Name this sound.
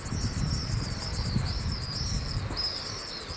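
insect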